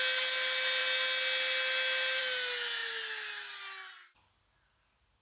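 Compact electric router motor running at speed with a steady high whine, then switched off: its pitch falls as it spins down, and the sound cuts off about three and a half seconds in.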